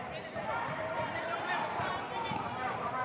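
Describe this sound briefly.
Basketball bouncing on a gym floor during play in a game, over a steady hubbub of indistinct voices from players and spectators.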